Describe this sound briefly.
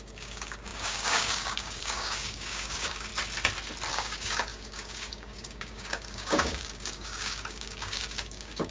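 Foil-faced bubble-wrap insulation (Reflectix) crinkling and rustling in irregular bursts as the sheet is handled and pressed into a window frame, with a few sharp taps.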